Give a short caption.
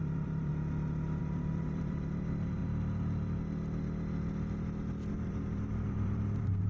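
Yamaha MT-07's 689 cc parallel-twin engine running under way.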